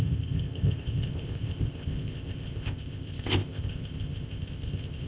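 Engine idling steadily, with a brief sharp sound a little past halfway.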